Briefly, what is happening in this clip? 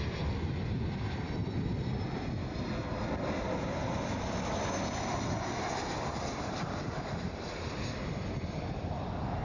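Boeing 737-500's twin CFM56-3 turbofan engines on landing approach.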